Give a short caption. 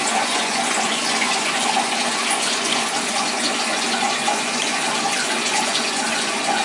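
Siamese cat urinating into a toilet bowl.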